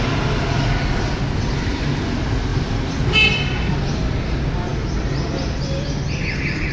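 Steady low rumble of outdoor urban background noise, with one brief high-pitched toot about three seconds in.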